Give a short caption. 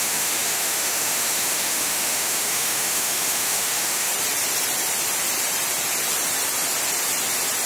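Heavy monsoon rain pouring onto flat concrete rooftops standing in water: a loud, steady hiss of rain with no let-up.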